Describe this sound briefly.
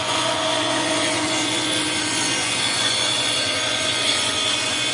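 Bandsaw running with a steady hum.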